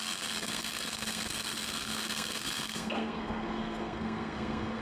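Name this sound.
MIG welder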